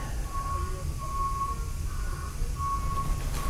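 A faint, steady high-pitched whine with a few short breaks, over a low rumble.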